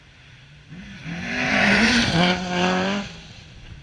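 Rally car passing at speed on a gravel stage. The engine note climbs about a second in and stays loud for about two seconds together with the hiss of tyres and thrown gravel. A short dip in engine pitch comes midway, and the noise falls away quickly near the end.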